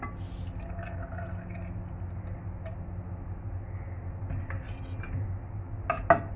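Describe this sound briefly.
Steel slotted spoon clinking against a stainless steel pot as syrup-soaked balushahi are lifted out of the sugar syrup.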